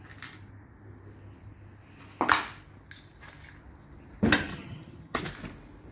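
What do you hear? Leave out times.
Footsteps crunching and clattering over broken tiles and rubble, about seven sharp crunches at irregular intervals.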